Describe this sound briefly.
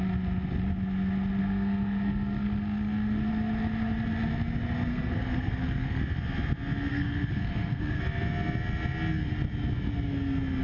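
A sport motorcycle's engine under way on track, heard onboard over heavy wind rush.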